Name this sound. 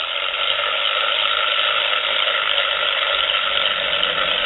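toy fan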